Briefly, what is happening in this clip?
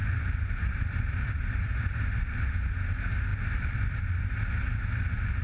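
Steady rush of wind and airframe noise on a UAV's onboard camera in flight, even throughout with no change in pitch.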